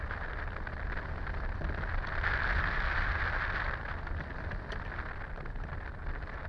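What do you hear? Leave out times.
Wind rushing over the microphone of a camera mounted on a hang glider in flight.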